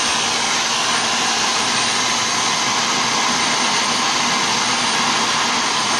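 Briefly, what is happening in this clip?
Electric drill in a jig spinning a golf club ferrule on a mandrel, running steadily while sandpaper is held against it to shape the ferrule round.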